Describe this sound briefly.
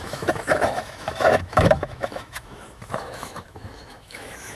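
Hands working plastic clips, brackets and wiring under a VW Golf Mk5 dashboard: irregular rustling, scraping and short clicks that come and go in bunches, with heavy breathing.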